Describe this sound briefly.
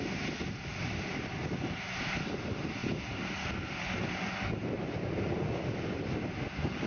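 John Deere 7750 self-propelled forage harvester working, chopping grass and blowing it into a trailer towed alongside by a tractor: a steady mechanical drone from the engine and cutting gear.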